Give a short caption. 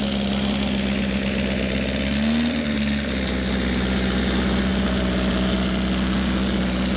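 Maserati Tipo 61 'Birdcage' four-cylinder racing engine idling steadily.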